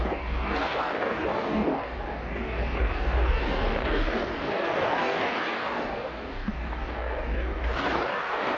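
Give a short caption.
Passenger motorboat under way on a river.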